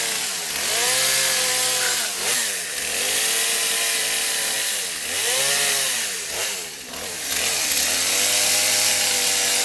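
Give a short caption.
Two-stroke chainsaw carving into a wooden log, revving up and down over and over.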